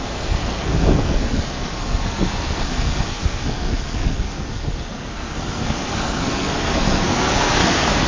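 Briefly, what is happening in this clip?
Sea surf breaking and washing up the beach in uneven surges, with wind buffeting the microphone.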